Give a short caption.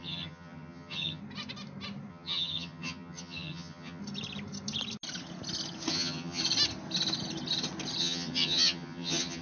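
Budgerigar chicks at the nest peeping.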